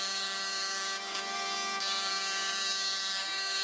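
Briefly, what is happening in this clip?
Thickness planer of a combination woodworking machine running with a steady whine while its cutterhead planes boards being fed through, with two brief dips in the sound.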